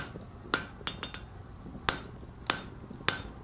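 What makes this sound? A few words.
hammer and anvil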